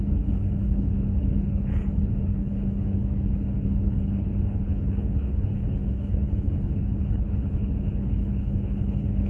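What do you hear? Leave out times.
Container ship under way: its engines and machinery give a steady low rumble with a constant hum.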